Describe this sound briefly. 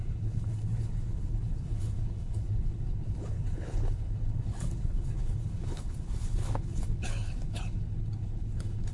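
Steady low rumble of an airliner cabin on final approach, the engines and airflow heard from inside.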